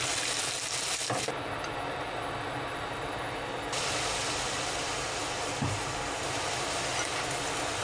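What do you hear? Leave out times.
Food sizzling and frying in a hot pan as it is stirred.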